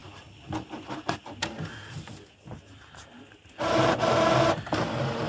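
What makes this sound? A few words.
printer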